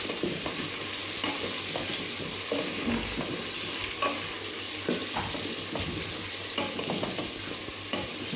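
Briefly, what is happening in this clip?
Mutton pieces sizzling as they fry in hot oil with browned onions in a pressure cooker, being browned (bhuna) while a wooden spoon stirs and knocks against the pot.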